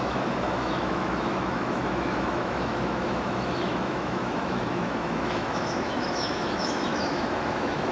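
Class 170 Turbostar diesel multiple unit's underfloor engines running as it pulls away down the line, a steady low rumble. Birds chirp briefly about five and a half seconds in.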